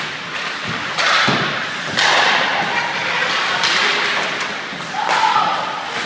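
Ice hockey play in a rink: a series of sharp knocks and thuds from sticks, the puck and players striking the boards and glass, over a steady rink hiss. The loudest knock comes about two seconds in.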